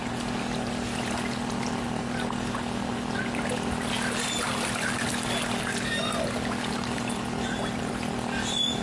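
Shallow pond water trickling and sloshing over a steady low hum, with a stretch of livelier splashing about four and a half seconds in and a short sharp sound near the end.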